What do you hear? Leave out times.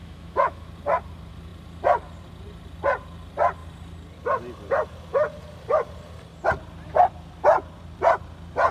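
A Belgian Malinois barking over and over in single sharp barks.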